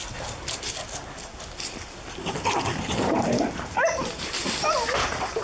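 Dog whining and yelping in short, high calls that drop sharply in pitch, a few of them in the second half.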